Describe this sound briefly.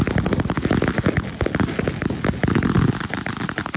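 Consumer firework cakes firing in a continuous barrage: rapid bangs from the shots and their bursting stars, mixed with crackling.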